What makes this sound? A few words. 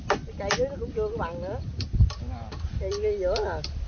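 hand saw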